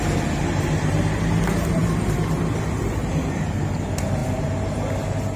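A motor vehicle engine running steadily at idle, a low even hum with a few faint ticks.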